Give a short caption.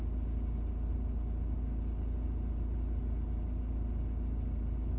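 Steady low rumble of jet airliner engines at taxi power across an airfield, with a steady hum.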